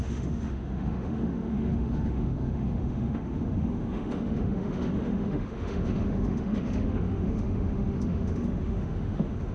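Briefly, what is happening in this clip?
Safari truck running along the ride's road: a steady low engine rumble with scattered rattles and light knocks from the vehicle.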